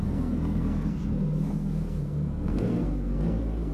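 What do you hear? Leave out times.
Suzuki Hayabusa 1300's inline-four running through a Brocks full aftermarket exhaust system at low revs as the bike rolls slowly, a loud, steady exhaust note.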